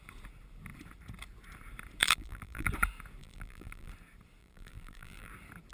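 Snowboard sliding and turning through deep powder snow, a steady scraping hiss. A sharp knock comes about two seconds in, followed by a few smaller knocks about a second later.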